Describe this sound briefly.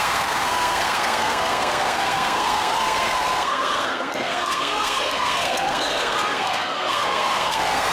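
Basketball game sounds in a reverberant gymnasium: a crowd shouting and cheering over many overlapping voices, with a basketball bouncing on the court.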